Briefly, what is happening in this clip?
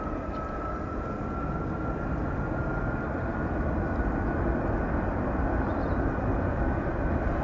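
Airbus A330-200's Rolls-Royce Trent 700 jet engines at takeoff power during the takeoff roll: a steady, dense engine noise with a thin whine that rises slowly in pitch, getting gradually louder as the airliner comes closer.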